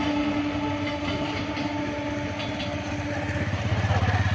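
EMU electric suburban train running past: a steady rumble of wheels on rails with a humming tone that stops about three and a half seconds in, then a louder low rumble near the end as the last coach goes by.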